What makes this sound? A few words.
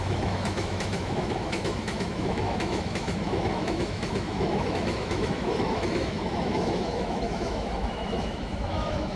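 train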